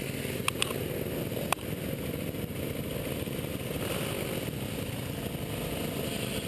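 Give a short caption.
KTM 350 EXC-F dirt bike's single-cylinder four-stroke engine under way on a trail ride, the revs rising and falling as the rider works the throttle.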